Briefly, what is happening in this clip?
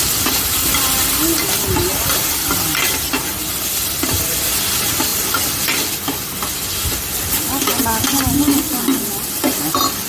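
Pad thai stir-frying in a large, shallow steel pan: steady sizzling, with irregular metallic clacks and scrapes as a metal ladle and spatula toss the noodles against the pan.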